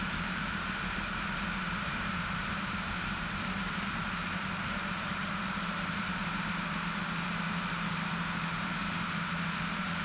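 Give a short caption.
Piper PA-18-150 floatplane's 150 hp Lycoming four-cylinder engine and propeller running steadily at takeoff power as the floats leave the water and the plane climbs away.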